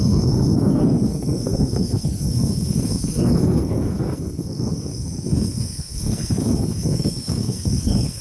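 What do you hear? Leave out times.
Wind buffeting the microphone.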